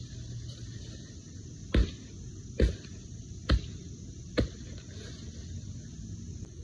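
Four chops of an axe into the base of a small dead, dry tree, about one a second, each a little quieter than the last.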